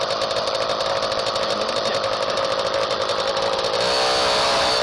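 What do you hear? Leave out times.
Small engine fitted to a bicycle starting abruptly and running, its pitch rising and falling as it is revved several times.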